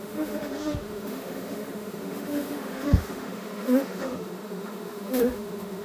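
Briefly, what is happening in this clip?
Honeybees humming over the open frames of a hive, a steady buzz of many wings with a few scattered faint clicks, from a colony the beekeeper finds calm and gentle.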